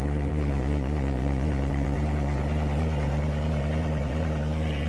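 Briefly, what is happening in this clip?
BMW E92 M3's S65 V8 idling through its stock exhaust just after a cold start.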